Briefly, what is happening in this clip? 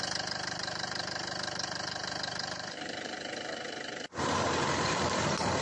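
A car's engine running as it drives slowly along a rough dirt road.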